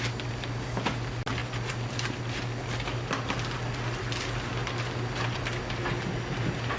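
A steady low machine hum with irregular clicks and light knocks over it.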